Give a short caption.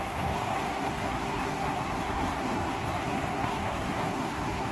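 Steady rush of water from a waterfall and shallow stream.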